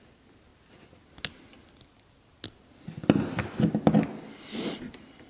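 Small hand tools and flashlight tail-cap parts handled on a wooden workbench: two sharp ticks, then about a second of clattering knocks as pliers are picked up, and a short rustle near the end.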